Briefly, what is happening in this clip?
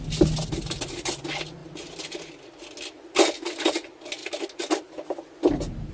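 Small metal parts and plastic parts drawers clinking and rattling as they are rummaged through and handled, with scattered clicks and a few clusters of heavier knocks and thumps over a faint steady hum.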